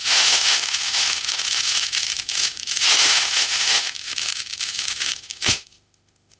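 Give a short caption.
Red holographic metallic foil gift wrap crinkling and tearing as hands pull it open. It comes in several bursts.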